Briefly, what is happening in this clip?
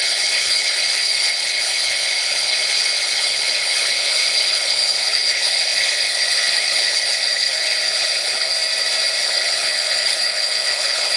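Vintage half-inch electric drill running without a break while a long twist bit bores into a block of wood held in a vise.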